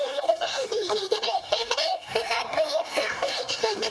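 A young child laughing hard in a rapid run of short, high-pitched bursts, ending in a rising squeal.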